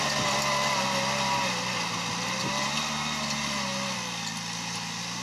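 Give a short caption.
Kubota tractor's diesel engine running steadily under load while pulling a disc plow through soil, its pitch wavering slightly as the load changes.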